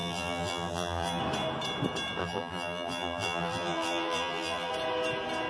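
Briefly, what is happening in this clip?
Mechanical railroad crossing bell ringing in rapid, even strokes as the crossing signal activates.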